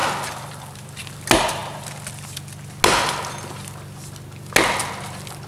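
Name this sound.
hatchet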